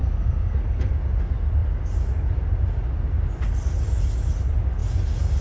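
Diesel locomotive hauling passenger coaches as it approaches at low speed: a steady low rumble with a few faint clicks.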